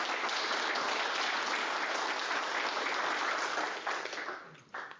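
Audience applauding a welcome, a steady round of clapping that dies away about four to five seconds in.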